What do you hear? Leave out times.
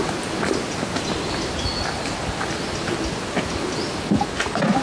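Scattered clicks and knocks of boat-trailer gear being handled, irregular and sharp.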